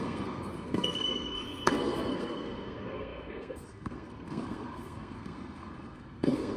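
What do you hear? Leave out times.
Tennis rackets striking the ball in a fast volley exchange.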